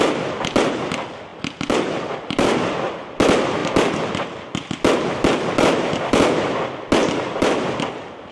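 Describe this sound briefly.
Aerial fireworks display.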